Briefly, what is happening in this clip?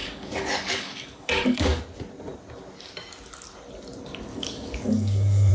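A kitchen knife chopping through raw chicken liver.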